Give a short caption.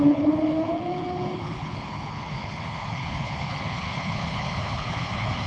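Airbus A220-100's Pratt & Whitney PW1500G geared turbofan engines whining while it taxis.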